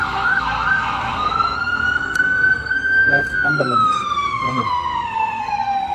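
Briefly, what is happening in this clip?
Ambulance siren over city traffic noise.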